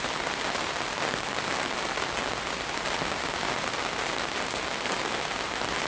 Soundscapes > Nature
24h ambiance pt-06 - 2025 04 16 07h41 - 09H00 Gergueil Greenhouse
Subject : One part out of ten of a 24h MS recording of Gergueil country side. Recorded inside a Greenhouse. Date YMD : Project starting at 20h20 on the 2025 04 15, finishing at 20h37 on the 2025 04 16. Location : Gergueil 21410, Côte-d'Or, Bourgogne-Franche-Comté. Hardware : Zoom H2n MS, Smallrig Magic-arm. At about 1m60 high. Weather : Rainy, mostly all night and day long. Processing : Trimmed added 5.1db in audacity, decoded MS by duplicating side channel and inverting the phase on right side. (No volume adjustment other than the global 5.1db).